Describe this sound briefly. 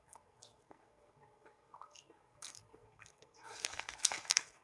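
Close-up chewing of chocolate snacks, with scattered small wet mouth clicks.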